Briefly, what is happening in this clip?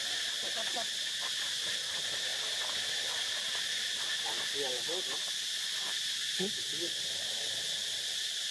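Steady, high-pitched drone of an insect chorus throughout, with scattered light clicks and rustles.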